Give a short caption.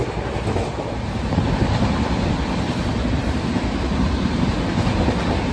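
Passenger train running at speed, heard from inside a coach: a steady rumble of the wheels on the rails broken by frequent irregular knocks.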